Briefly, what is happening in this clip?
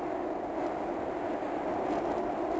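Inside a SEPTA Market-Frankford Line Adtranz M4 subway car in motion: the steady, loud running noise of the train, a rumble with a held hum.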